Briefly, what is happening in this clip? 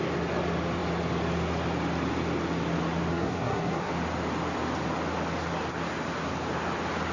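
Steady road traffic noise with an engine idling.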